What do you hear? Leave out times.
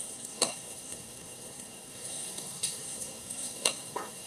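Breaded pork chops frying in hot oil in a pan, sizzling.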